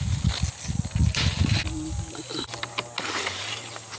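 Garden scissors cutting a white cucumber from its vine, with a sharp snip about a second in and another near three seconds, over a low buffeting rumble on the microphone that dies away after about two seconds.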